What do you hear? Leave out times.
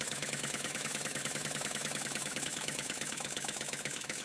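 Model Lanz Bulldog flame-eater engine running steadily with a fast, even clatter, belt-driving a model Stuart oil field pump and a small generator.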